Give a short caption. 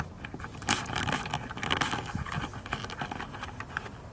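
Fly reel's click-and-pawl drag buzzing in several long spells as the hooked carp pulls line off the reel.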